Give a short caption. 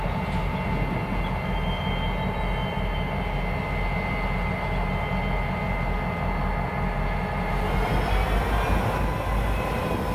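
A pair of EMD SD50-2 diesel-electric locomotives running while moving slowly.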